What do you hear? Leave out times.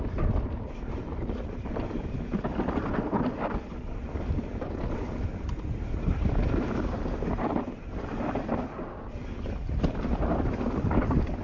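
Mountain bike riding fast down a dirt trail: wind buffeting the camera microphone over the rumble and rattle of tyres and bike on rough ground.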